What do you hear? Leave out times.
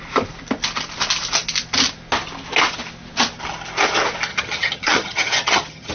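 A trading-card box being opened and its foil-wrapped card packs handled on a table: irregular tearing, crinkling and light clicks of packaging.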